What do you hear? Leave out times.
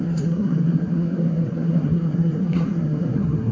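A steady low hum with four brief, faint clicks spread across it as a small FPV drone's frame and prop guards are handled.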